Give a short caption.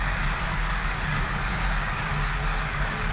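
Yamaha FZ6 inline-four motorcycle cruising at a constant highway speed: a steady low engine drone mixed with a loud rush of wind, with no change in pace.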